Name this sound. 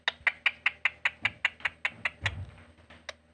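parrot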